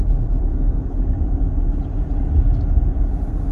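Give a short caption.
A car's engine and tyres heard from inside the cabin while driving on a wet road.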